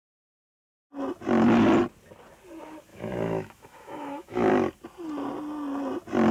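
Rhinoceros calling: a series of about five loud, pitched calls starting about a second in, one held at a steady pitch for about a second near the end.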